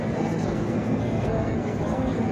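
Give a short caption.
Steady rumble of city street traffic, with indistinct voices in the background.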